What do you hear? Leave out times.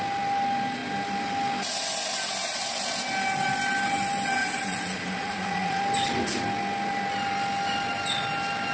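Woodworking machinery running.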